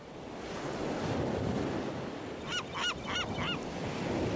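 Ocean surf washing steadily, fading in over the first second. About three seconds in there are four short bird calls in quick succession, each rising and falling in pitch.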